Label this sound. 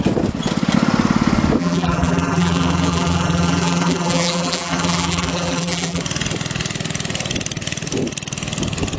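go-kart engine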